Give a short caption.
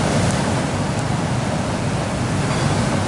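Steady, even background noise with no distinct source, like outdoor night ambience.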